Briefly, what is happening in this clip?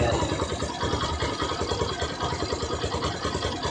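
Yamaha SZ single-cylinder engine idling with a rapid, loud clatter from the clutch housing, the sign of a defective clutch housing and clutch damper.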